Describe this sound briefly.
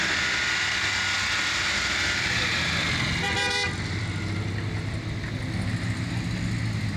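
Classic cars, among them Morris Minor Travellers and an MGB roadster, driving slowly past one after another with their engines running.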